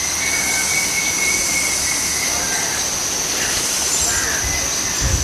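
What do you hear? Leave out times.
Forest insects droning in one steady, high-pitched whine.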